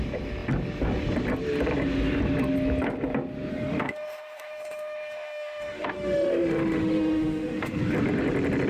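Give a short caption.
Clinks and scraping of a wrench and brass pipe fittings being worked loose from a boiler heat exchanger clamped in a vise.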